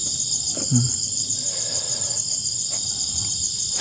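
Night insect chorus: a steady, high-pitched, finely pulsing trill. A short sharp noise cuts in near the end.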